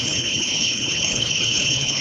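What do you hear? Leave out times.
Steady chorus of crickets and other night insects: a continuous shrill trill, with a fainter, higher chirp repeating evenly throughout.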